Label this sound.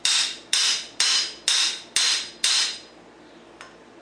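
hammer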